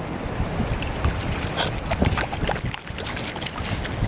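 Water splashing and sloshing as a miniature dachshund plays in it, a run of short splashes from about a second in, with wind rumble on the microphone.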